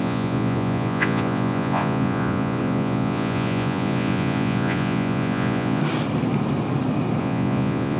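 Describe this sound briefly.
Insects trilling.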